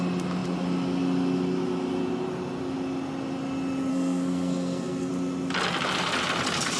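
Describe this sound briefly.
Volvo crawler excavator's diesel engine running steadily as the machine swings its loaded bucket.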